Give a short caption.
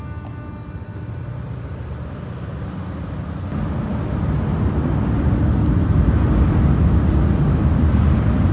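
Steady low rumble of a car ferry underway, engine and wind noise together.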